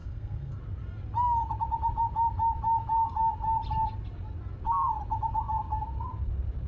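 Zebra dove (perkutut) calling in three runs of quick, evenly repeated cooing notes, about five a second, over a steady low background rumble. The second and third runs each open with a higher note.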